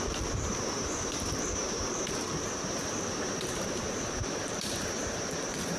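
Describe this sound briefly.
Steady high-pitched drone of insects, with a handful of faint short clicks scattered through it.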